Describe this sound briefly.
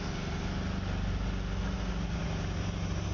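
Military cargo truck's engine running steadily at low revs.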